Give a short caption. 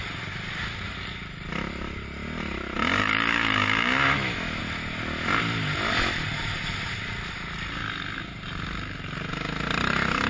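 Motocross bike engine heard from on board, revving up and falling off again and again as the rider works the throttle around the track. It comes in several loud surges.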